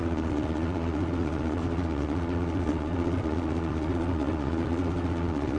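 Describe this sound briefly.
Leyland Olympian double-decker bus's Cummins LT10 diesel engine running at a steady speed, heard from on board.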